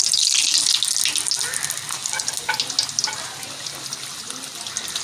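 Samosas deep-frying in hot ghee in an iron kadai: a crackling sizzle with many sharp pops, loudest in the first second and a half, then settling to a quieter sizzle.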